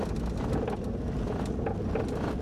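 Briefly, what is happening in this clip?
Truck driving on a dirt and gravel road, heard from inside the cab: a steady engine and road rumble with frequent clicks and rattles.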